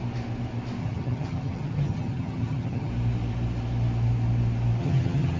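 A steady low hum, with a deeper rumble joining about one and a half seconds in.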